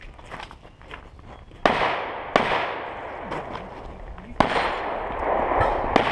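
Pistol shots fired during a stage of a practical shooting match: two shots less than a second apart, then after a pause two more spaced about a second and a half apart, each with an echo ringing after it. A few faint clicks come before the first shot.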